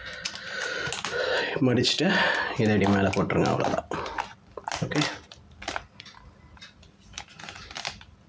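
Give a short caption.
Plastic fish bag crinkling as a rubber band is wound tight around its twisted neck.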